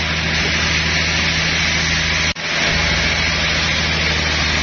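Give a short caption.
Large Haita Iron Works vertical band sawmill running steadily, its blade sawing lengthwise through a trembesi (rain tree) log: a constant machine hum under a hiss of cutting.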